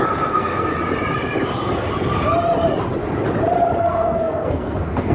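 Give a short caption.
Mine-train roller coaster running at speed: a loud, steady rumble and clatter of its wheels on the track, with a few short held high tones over it.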